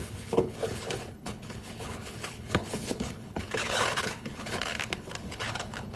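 Cardboard packaging being handled: a white packing insert pulled and slid out of a small cardboard box, with scraping and rubbing and a scatter of knocks and clicks.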